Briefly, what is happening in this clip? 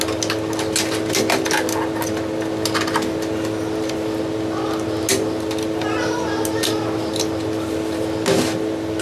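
Scattered clicks, taps and clatter of a steel screwdriver against the metal chassis and plastic parts of a laser printer being taken apart.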